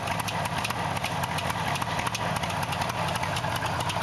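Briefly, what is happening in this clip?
A 1977 Suzuki GT750 'Water Buffalo' liquid-cooled two-stroke triple idling steadily, shortly after its spring start-up.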